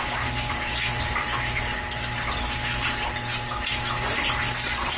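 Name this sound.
cat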